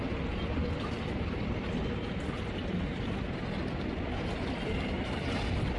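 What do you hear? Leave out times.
Poolside ambience: a steady low rushing of wind on the microphone, with water splashing from a swimmer doing breaststroke drills.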